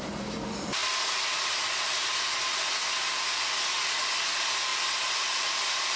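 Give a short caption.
Colliery cable-haulage winch running.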